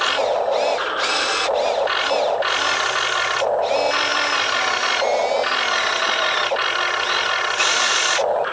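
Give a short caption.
Radio-controlled CAT 336D scale excavator's small electric motors and gearboxes whining as it tracks, slews and works its arm, starting and stopping over and over.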